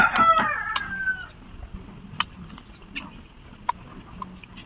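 A rooster crowing once, a call of about a second and a half that trails off falling in pitch, followed by a few scattered sharp clicks.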